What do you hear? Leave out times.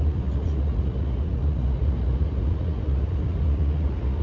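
Steady low rumble inside the passenger cabin of a running E5-series Hayabusa Shinkansen bullet train.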